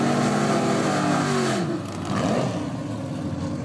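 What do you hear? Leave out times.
Drag car doing a burnout.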